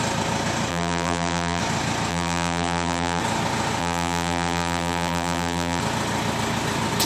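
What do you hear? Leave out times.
An engine idling steadily, a constant unchanging hum.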